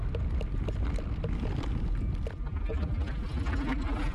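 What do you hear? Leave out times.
Wind buffeting the action camera's microphone over the rumble of a Trek Remedy full-suspension mountain bike's tyres and frame on a fast dirt singletrack descent, loud and continuous with frequent knocks and rattles from the trail.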